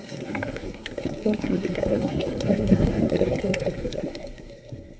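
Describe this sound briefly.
Underwater sound picked up by a diver's camera: water bubbling and gurgling, typical of a scuba diver's exhaled bubbles.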